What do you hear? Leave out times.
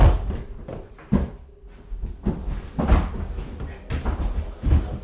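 Loud, irregular thuds and knocks on wooden stairs: hurried footsteps of someone scrambling through a wooden stairwell, with a handheld camera bumping along.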